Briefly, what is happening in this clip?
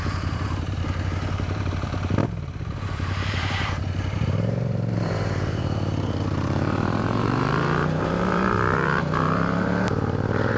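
Motorcycle engine idling steadily.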